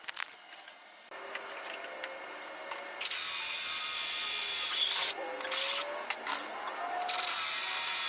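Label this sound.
power drill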